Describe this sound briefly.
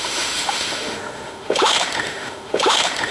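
Shallow water splashing in three short bursts as a flathead is lowered into the river and let go by hand.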